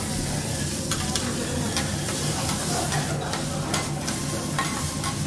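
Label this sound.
spatula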